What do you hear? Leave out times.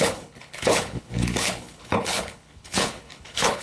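Chef's knife chopping bok choy stalks and leaves on a wooden cutting board.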